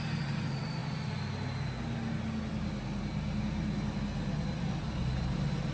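2001 Ford Lightning's supercharged 5.4-litre V8 idling steadily while still cold from its cold start. A faint high whine eases down in pitch in the first second or so.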